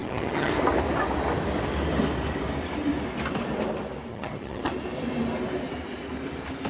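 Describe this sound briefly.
Steam-hauled train running along the track.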